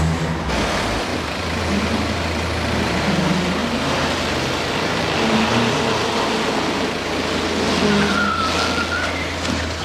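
A car engine running steadily with tyre noise as a sedan drives slowly through a parking garage and pulls into a space.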